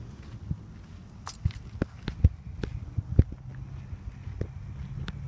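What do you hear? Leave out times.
Footsteps on a concrete sidewalk with scattered clicks and knocks of handling, over a steady low rumble.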